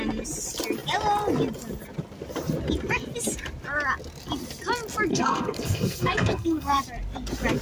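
Unclear voices and chatter inside a Jeep Wrangler's cabin, over the low rumble of its engine as it crawls a rocky trail. Frequent short knocks and rattles come from the vehicle's body and suspension working over the rough ground.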